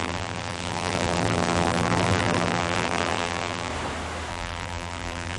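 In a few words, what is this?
ocean waves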